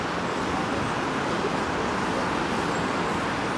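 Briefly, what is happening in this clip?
Steady city ambience: a continuous hum of distant road traffic.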